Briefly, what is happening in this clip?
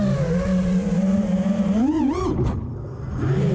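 A 5-inch FPV racing quadcopter's brushless motors and propellers whining, heard from its onboard camera.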